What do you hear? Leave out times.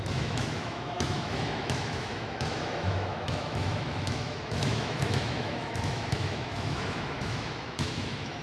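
Sports hall ambience: basketballs bouncing on a hard court floor again and again at an irregular pace, over a background of indistinct voices.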